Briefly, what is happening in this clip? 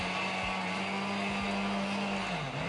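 Indian mixer grinder (mixie) with a stainless steel jar powdering sugar with cardamom pods. The motor runs in five short spells.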